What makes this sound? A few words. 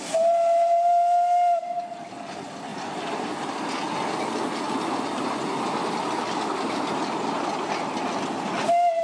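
steam locomotive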